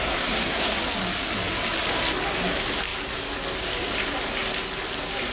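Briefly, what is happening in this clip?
Pool water splashing and churning as a polar bear swims and rolls at the surface: a steady rushing patter of water.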